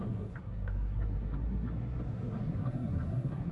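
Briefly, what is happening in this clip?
Scania R 450 truck's diesel engine pulling under load, heard from inside the cab.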